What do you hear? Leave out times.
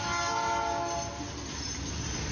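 Diesel-hauled Kansas City Southern freight train passing close by: a steady low rumble of locomotive engines and wheels.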